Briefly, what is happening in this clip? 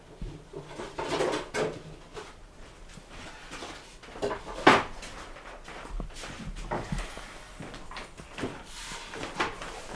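Irregular knocks, clunks and clatter of things being handled and set down in a woodworking shop.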